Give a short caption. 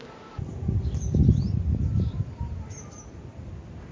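Small birds chirping repeatedly in the background, short high calls scattered throughout.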